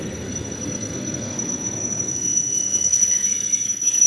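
ЭП2ДМ electric train pulling in along the platform: a rolling rumble from the wheels and running gear that thins out over the second half as the train slows to a stop, under a steady high-pitched squeal.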